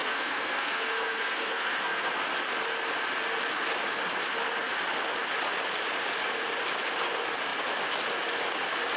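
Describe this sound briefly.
Steady rush of wind and rail running noise from a regional train travelling at speed, heard from its open window.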